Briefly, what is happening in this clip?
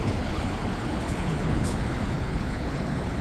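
Road traffic on a city street.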